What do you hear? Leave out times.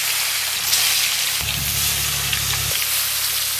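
Turmeric-and-salt-rubbed katla fish steaks frying in hot oil in a kadai.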